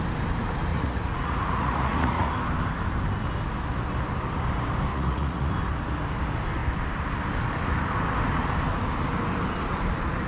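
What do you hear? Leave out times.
City street traffic heard from a moving bicycle.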